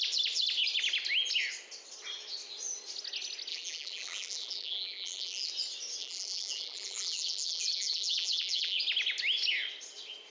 Soundscapes > Nature
Sous les arbres (Under the Trees)
A recording made in early June beside a cabin in the woods, a few kilometres from La Palud-sur-Verdon in Provence, France. I was struck by the amount of birdsong close by and the lack of noise pollution from traffic and humans. Recorded using a pair of Sennheiser MKH8040s in ORTF arrangement. Will loop smoothly.